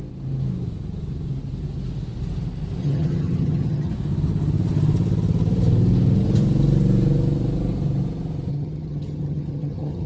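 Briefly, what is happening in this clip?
Small motorcycle engine passing close by, heard from inside a car.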